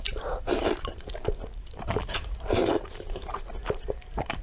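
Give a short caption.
Close-miked eating of spicy instant noodles: wet chewing and noodle slurping.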